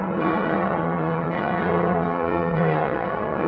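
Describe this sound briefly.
Many large church bells pealing together in overlapping, long-ringing strokes: the combined city peal of Frankfurt's churches.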